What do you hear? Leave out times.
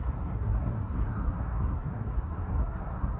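Steady low outdoor background rumble.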